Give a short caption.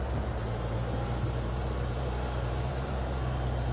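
Compact farm tractor's engine running steadily at constant speed, its level dropping and rising in steps a few times.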